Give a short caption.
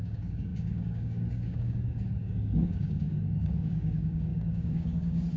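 Blue Bird Vision school bus engine running as the bus drives, heard from inside the bus.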